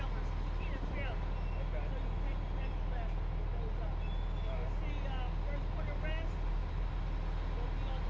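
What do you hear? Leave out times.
A 2000 Freightliner FLD 112 semi truck's diesel engine idling steadily, heard from inside the cab with the door open, under people talking.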